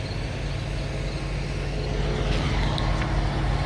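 Diesel semi truck idling: a steady low drone.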